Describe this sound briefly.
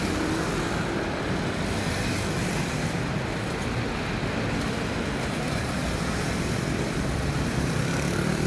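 A dense, continuous drone of many scooter engines as a large pack pulls away and streams past.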